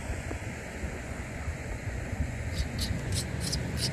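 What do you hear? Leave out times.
Steady wind noise on the microphone.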